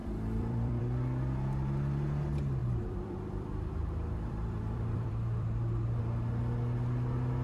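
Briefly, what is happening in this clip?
Tofaş car's four-cylinder engine through a Konya aftermarket exhaust, heard from inside the cabin while driving.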